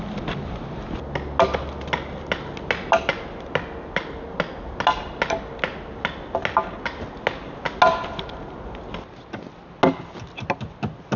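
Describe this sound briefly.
An axe chopping into a log resting on a wooden trestle.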